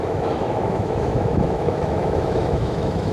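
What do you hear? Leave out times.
Steady low rumbling noise, vehicle-like.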